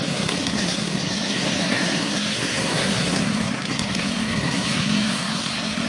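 Small go-kart engines running steadily as racing karts circle the dirt track.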